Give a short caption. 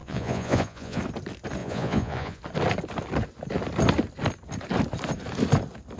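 Irregular footsteps and shuffling on dry, twiggy dirt, mixed with creaks and rustles of leather gear and saddle tack, as a man moves around a saddled horse and handles it: a steady run of short knocks and scrapes.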